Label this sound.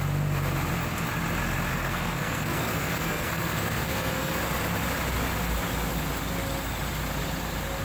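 truck engine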